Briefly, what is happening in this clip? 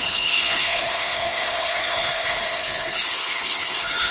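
Makita plunge router running at full speed and cutting a notch into a timber beam: a loud, continuous motor whine whose pitch shifts slightly as the bit takes the wood, over the hiss of the cut.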